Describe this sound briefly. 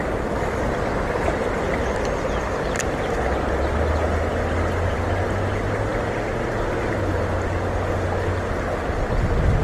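Steady rush of a rain-swollen river flowing past the bank.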